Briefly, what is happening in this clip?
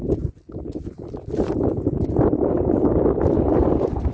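Footsteps crunching on a sandy, gravelly mountain trail at a walking pace, over wind rumbling on the microphone in swells.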